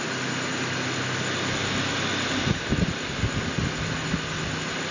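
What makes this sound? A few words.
engine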